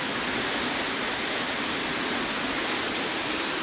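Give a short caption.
Ocean surf breaking and washing over rocky ledges.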